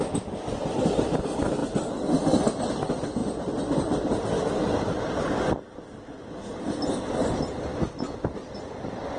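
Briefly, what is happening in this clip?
Passenger train running along the line, heard from on board: a continuous noise of wheels on the rails.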